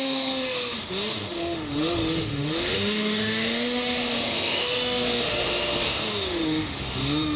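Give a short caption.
Snowmobile engine revving up and dropping back over and over as the throttle is opened and eased on the ride, over a steady hiss.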